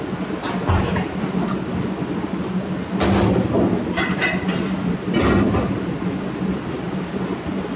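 A few knocks and clatters of a wire-mesh skimmer against a stainless steel pot, the loudest a little under three and a half seconds in, with a steady low hum underneath.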